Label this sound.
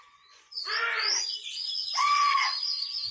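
human yell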